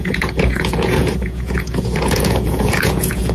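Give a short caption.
A tabby cat eating from a glass bowl: irregular chewing and crunching with small clicks.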